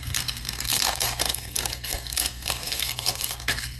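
Thin clear plastic crinkling and crackling as it is handled, with a quick run of sharp crackles that stops shortly before the end.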